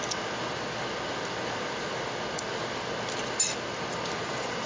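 Steady fan-like background hiss with a few light clicks and taps from handling the opened iPad mini's parts, the loudest about three seconds in.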